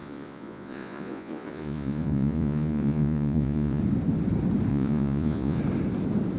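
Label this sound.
skiing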